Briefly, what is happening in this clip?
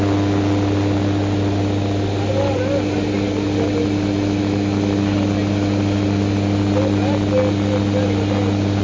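Steady drone of a propeller jump plane's engines heard from inside the cabin: a constant, even low hum with no change in pitch or level.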